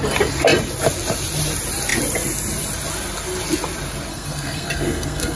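Slotted metal spoon stirring cooked biryani rice in an aluminium pot, knocking and scraping against the pot: one sharp clank a little under a second in, then a few lighter knocks and soft scraping.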